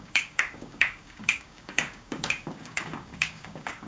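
A series of short, sharp hand claps, two or three a second at an uneven pace.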